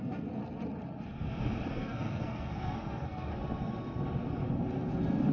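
Jet aircraft flying past overhead: a steady rushing jet-engine noise that swells slightly near the end.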